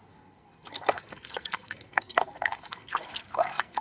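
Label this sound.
water splashing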